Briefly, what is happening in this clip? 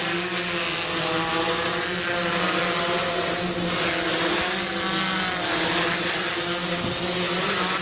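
Electric motors and propellers of a multirotor drone buzzing steadily, the pitch wavering slightly with throttle. For the first two-thirds it is heard loud and close from a camera on board.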